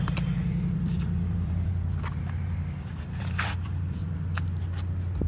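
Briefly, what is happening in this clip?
A steady low engine hum, as of a car idling, with a few sharp scuffs and taps of a worn leather boat shoe on asphalt as a foot is worked into it.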